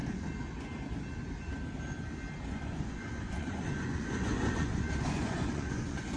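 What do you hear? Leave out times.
Empty coal cars of a freight train rolling past at a grade crossing: a steady rumble of steel wheels with a clickety-clack over the rail joints.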